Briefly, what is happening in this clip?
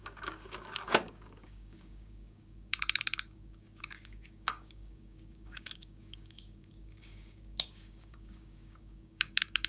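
Glossy slime being squished and worked by hand, making bursts of sticky clicks and crackling pops that come and go, over a faint steady hum.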